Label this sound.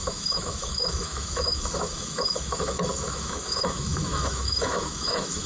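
cricket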